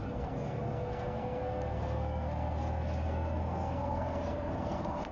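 Irisbus Citelis 18 articulated city bus heard from inside the cabin while under way: steady low diesel drone with a drivetrain whine that rises slowly in pitch. The level dips briefly near the end.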